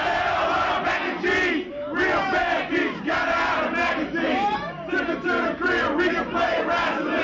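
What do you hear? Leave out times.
A large crowd of many voices shouting at once, loud throughout.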